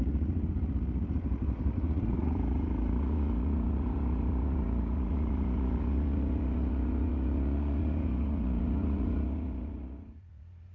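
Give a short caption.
Kawasaki Brute Force 750 ATV's V-twin engine running under load while plowing snow.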